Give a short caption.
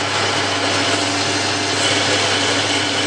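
Boxford lathe running steadily, turning down a metal blank for a thumb screw.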